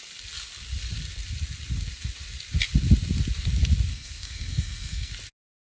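Chicken pieces sizzling on a steel fire-pit grill plate over charcoal, a steady hiss. A couple of sharp clicks come through, the louder one about two and a half seconds in. From about half a second in, a louder low buffeting rumble lies over it, and everything cuts off suddenly near the end.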